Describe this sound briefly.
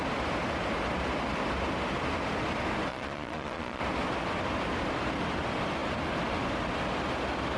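Steady rushing of churning water in a ship's wake, the foaming propeller wash behind the stern, with a low rumble underneath.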